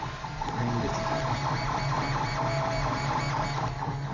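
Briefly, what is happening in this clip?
Robo R2 3D printer printing, its stepper motors whirring in steady tones that jump from pitch to pitch as the moves change.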